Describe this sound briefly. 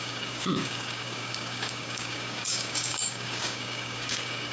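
Small metallic clicks and scrapes of a lock pick and tension wrench working in a padlock's keyway during single-pin picking.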